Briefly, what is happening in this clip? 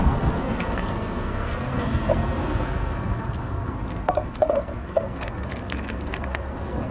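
A kitten chewing and crunching cat food from a plastic tray close to the microphone.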